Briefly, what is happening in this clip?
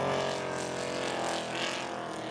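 Engines of several ice-racing cars running hard on a frozen-lake track, overlapping notes rising and falling as the cars accelerate, shift and lift off.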